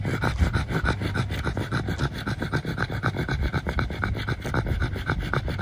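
A pug panting hard with its tongue out, in fast, even breaths close to the microphone: a short-nosed dog cooling itself down in warm weather.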